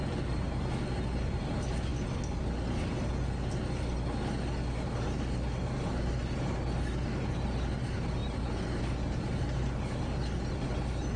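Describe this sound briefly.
Heavy diesel engine of a crawler crane running steadily, a low, even drone while it holds and lifts a load of concrete reef structures.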